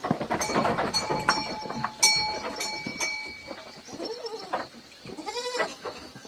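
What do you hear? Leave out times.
Livestock calling now and then.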